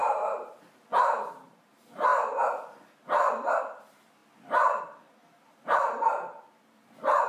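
A Parson Russell Terrier barking: seven loud barks at a steady pace of about one a second.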